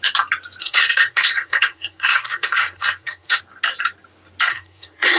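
Red nested measuring cups clicking and clacking against each other as they are pulled apart and sorted, in quick irregular ticks, with one louder clack near the end.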